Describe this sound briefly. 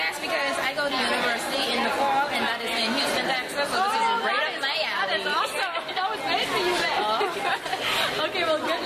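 Many voices talking at once in a large hall: steady, overlapping crowd chatter with no single clear speaker.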